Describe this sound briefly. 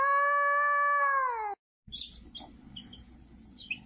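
Husky-type puppy howling: two long wavering howls.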